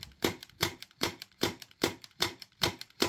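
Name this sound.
air pistol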